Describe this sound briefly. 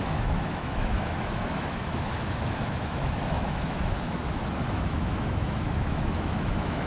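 Sea surf washing and breaking over shoreline rocks, with wind buffeting the microphone in a steady low rumble.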